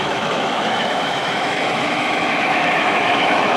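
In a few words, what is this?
RC truck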